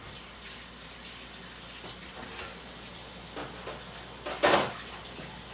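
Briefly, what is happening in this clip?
Cookware being handled at the kitchen stove.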